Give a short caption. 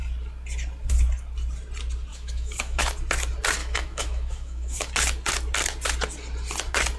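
A tarot deck being shuffled by hand.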